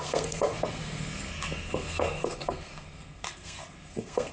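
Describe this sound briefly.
Wooden rolling pin knocking and clacking on a round wooden board as poori dough is rolled out.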